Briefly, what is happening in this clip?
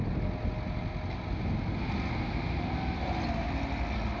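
Diesel farm tractor engines running hard under heavy load, pulling a loaded trolley stuck in mud.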